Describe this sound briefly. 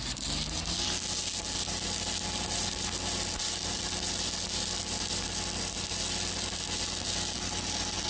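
Stick welding with an ESAB 7018 1/8-inch electrode at about 124 amps: a steady arc crackle over the hum of a Lincoln 305D diesel engine-driven welder.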